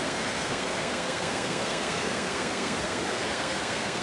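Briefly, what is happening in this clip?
Small waterfall pouring onto rocks, with the stream running over stones below it: a steady, unbroken rush of water.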